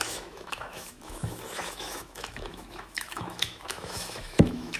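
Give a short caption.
Two people eating chicken and rice with their hands.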